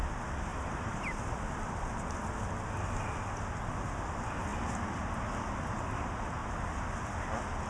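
Steady outdoor background noise, a low rumble with hiss, and a faint short falling chirp about a second in.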